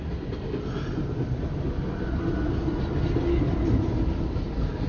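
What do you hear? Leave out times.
A mixed freight train's boxcars and tank cars rolling past at close range, heard from inside a vehicle: a steady low rumble of wheels on rail, with dense clicking as the wheels run over the rail joints.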